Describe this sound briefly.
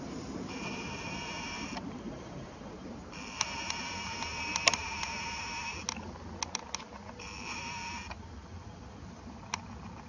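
Nikon Coolpix P900's lens zoom motor whining in stretches.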